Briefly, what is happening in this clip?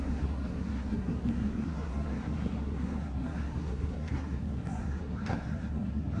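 Distant voices chatting over a steady low rumble.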